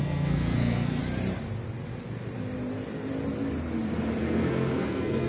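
A motor vehicle engine running, its pitch rising and falling.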